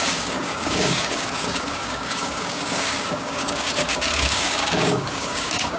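Tissue paper rubbed and wiped against the inside of a ceramic toilet pan, drying it so that any water let by from the flush valve will show. The wiping is an uneven scratchy rubbing in many short strokes, with one sharp click near the end before it stops.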